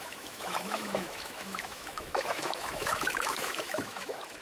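Wooden paddle blade dipping and pulling through river water beside a kayak, with irregular small splashes and drips from each stroke. The sound cuts off suddenly just before the end.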